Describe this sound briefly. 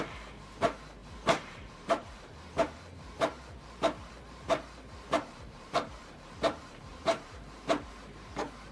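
Canon PIXMA TS7650i inkjet printer printing a double-sided colour copy.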